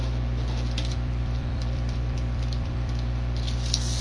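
Steady low electrical hum of a room recording, with faint scratches and light taps of a pen signing a paper form on a table. A soft rustle of clothing comes near the end as the signer sits back.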